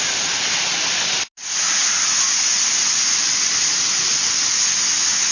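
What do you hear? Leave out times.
Small waterfall splashing over rocks into a pool.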